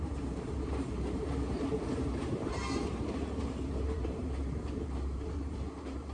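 Sri Lankan passenger train heard from inside the carriage while running: a steady low rumble of wheels on rails with faint clicking over the rail joints. A brief high-pitched tone sounds about two and a half seconds in.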